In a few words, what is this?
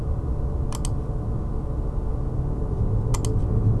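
computer mouse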